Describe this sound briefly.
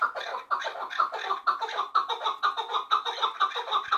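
Chukar partridges calling.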